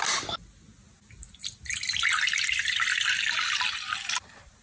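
Liquid poured into a bowl, a trickling pour lasting about two and a half seconds, starting about two seconds in, after a short click near the start.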